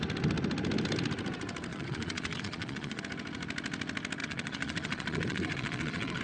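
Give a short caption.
Single-cylinder diesel engine of a Kubota two-wheel tractor chugging with a rapid, steady beat as it hauls a loaded trailer through a field.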